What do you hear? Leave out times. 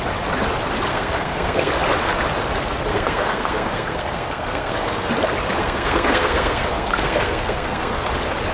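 Shallow forest stream running over rocks and boulders: a faint, steady rush of water with gentle swells.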